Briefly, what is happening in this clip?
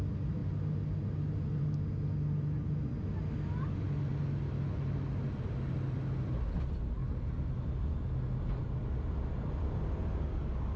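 Cabin noise of an ATR 42-600 twin turboprop on final approach: the steady, loud hum and drone of the propellers and engines.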